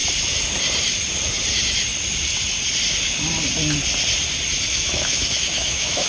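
Steady high-pitched chorus of night insects. A brief faint voice comes in about three seconds in.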